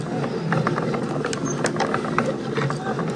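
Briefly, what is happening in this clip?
Hand-cranked automaton with 3D-printed plastic gears and a wooden frame running, its gears and linkages turning with many irregular clicks and knocks.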